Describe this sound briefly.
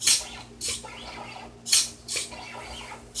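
4xiDraw pen plotter drawing: its stepper motors drive the carriage while the pen scratches on the paper.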